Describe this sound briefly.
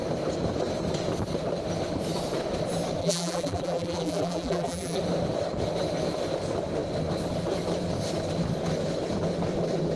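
Passenger train running at speed, heard from on board: a steady rumble of wheels on rails.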